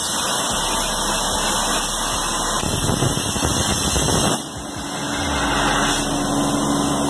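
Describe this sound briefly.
CNC plasma torch on an ESAB Crossbow HD table cutting steel plate: a loud, steady hiss of the plasma arc and its gas.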